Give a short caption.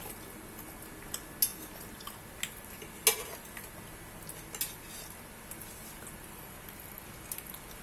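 Scattered light clicks and clinks of a metal fork and spatula against a metal pan, over a low steady hum.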